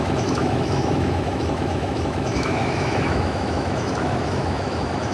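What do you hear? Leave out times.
Steady river-and-forest ambience: a continuous rushing hiss of water with short, high-pitched chirping calls repeating over it, slowly fading.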